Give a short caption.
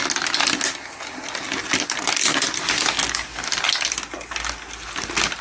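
Marbles rolling and clattering through a toy marble run: a continuous patter of irregular clicks and rattles, with a few louder clacks.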